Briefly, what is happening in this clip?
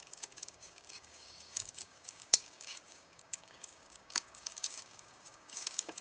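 Scattered small clicks and light rattles of a headlight bulb and its wire spring locking clip being worked into a plastic headlight housing by hand.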